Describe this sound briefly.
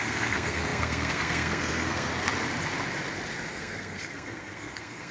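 A vehicle passing by.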